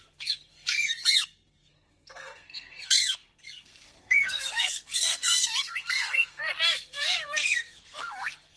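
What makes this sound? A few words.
parrot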